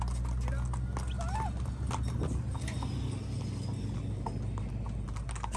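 Hooves of several ridden horses walking, an uneven clip-clop of many quick hoof strikes on hard ground, over a low steady hum.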